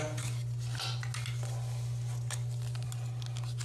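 A few faint, sharp clicks and light handling noises of small plastic kit pieces being picked up, over a steady low hum.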